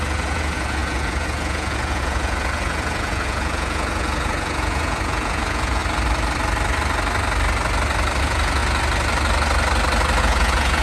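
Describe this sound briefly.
Isuzu Elf dump truck's 3.7-litre diesel engine idling steadily.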